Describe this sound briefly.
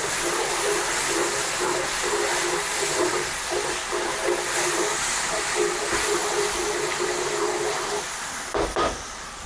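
Tomato sauce sizzling in a hot pan of sautéed garlic, onion and chorizo.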